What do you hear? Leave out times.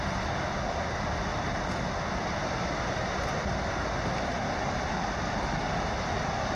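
Steady rushing of river water spilling over a low weir, with a low rumble underneath.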